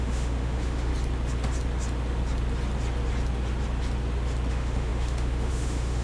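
Light, irregular scratching strokes of a stylus drawing on a Wacom pen tablet, over a steady low electrical hum.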